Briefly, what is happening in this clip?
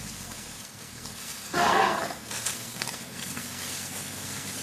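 Elephants calling.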